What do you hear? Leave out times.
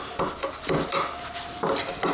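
Steel corner chisel paring the inside corner of a softwood box by hand: an irregular run of short scraping strokes of metal on wood, with some sharper clicks.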